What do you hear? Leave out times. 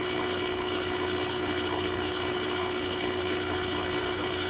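Steady electrical mains hum and buzz, a set of fixed tones that never changes.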